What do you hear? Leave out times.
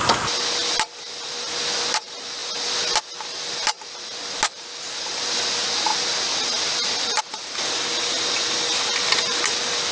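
Bench chisel chopping out a mortise in a pine board.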